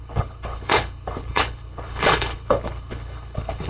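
Plastic shrink wrap crackling and snapping as it is pulled off a hardcover book. There are two sharp snaps about a second in, half a second apart, then a rustling crackle and a few lighter clicks.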